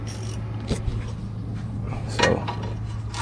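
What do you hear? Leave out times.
Ratchet wrench with a 13/16 socket tightening the castle nut on a Chevy truck's new tie rod end: its pawl clicks in a series of short strokes over a steady low hum.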